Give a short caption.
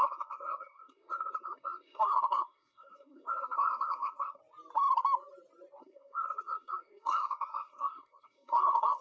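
Zebra doves (perkutut) cooing: repeated short phrases of quick, rolling coo notes.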